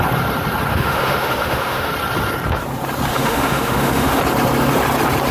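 A vehicle's engine idling steadily, with a single short knock about two and a half seconds in.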